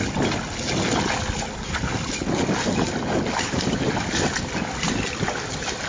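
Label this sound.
wading footsteps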